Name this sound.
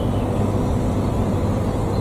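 bird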